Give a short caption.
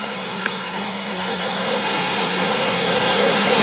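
Diesel multiple unit train passing beneath, its engine drone and wheel noise growing steadily louder as it comes close, with a steady low hum.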